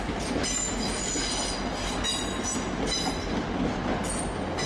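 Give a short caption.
Class 185 diesel multiple unit running slowly past.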